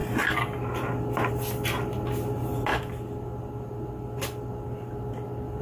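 Hard plastic parts of a desk water fountain being handled and fitted together: four light clicks and knocks, the sharpest about three seconds in, over a steady low hum.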